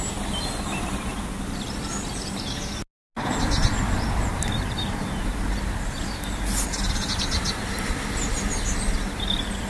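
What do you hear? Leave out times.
Outdoor ambience of birds calling over a low steady rumble.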